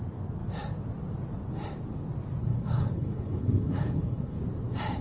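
A man panting hard, with a sharp exhale about once a second in time with bodyweight squat reps, five in all. It is the breathing of someone near exhaustion late in a long set.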